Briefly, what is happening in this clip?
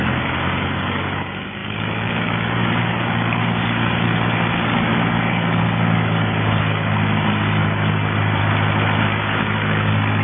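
An engine running steadily.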